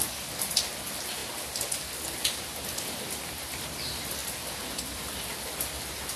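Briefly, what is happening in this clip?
Steady rain hiss with individual drops ticking sharply on a nearby surface at irregular moments, falling while the sun is out.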